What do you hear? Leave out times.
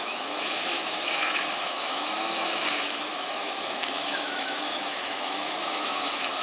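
Backpack brush cutter's engine running steadily.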